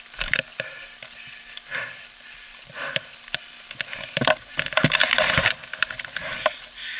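Downhill mountain bike descending a rough dirt trail at speed, rattling and knocking: scattered clatters, with a dense run of knocks about four and a half to five and a half seconds in.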